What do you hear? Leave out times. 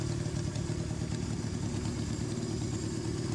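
A 1965 Honda CB160 cafe racer's small parallel-twin engine running steadily through straight pipes, loud and unmuffled.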